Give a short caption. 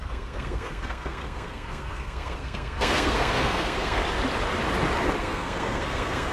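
Small waves washing over shoreline rocks, with wind buffeting the microphone as a steady low rumble.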